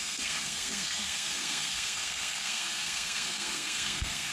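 Saime beans, shrimp and potato sizzling steadily in a frying pan while being stirred with a spoon, with faint scrapes of the spoon. A single low thump about four seconds in.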